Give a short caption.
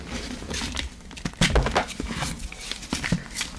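Hands squeezing and crushing blocks of reformed gym chalk in a bowl of loose chalk powder, giving a dense, irregular, crunchy crumbling with a few louder crunches along the way.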